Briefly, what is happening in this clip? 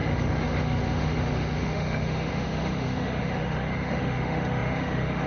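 Walk-behind snowblower's engine running steadily as it clears snow.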